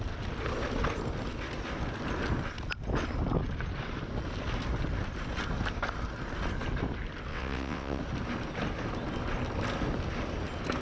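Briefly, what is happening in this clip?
Wind buffeting the microphone over the rumble of mountain bike tyres on a rough dirt trail, with frequent short knocks as the bike jolts over bumps and rocks.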